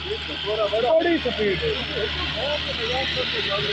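YTO EMF604 60 hp tractor's diesel engine running steadily under load while pulling a rotary tiller through dry soil. A voice talks over it throughout.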